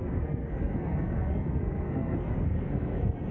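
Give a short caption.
Wind buffeting the microphone, a steady low rumble with no break, as from a camera carried on a moving bicycle.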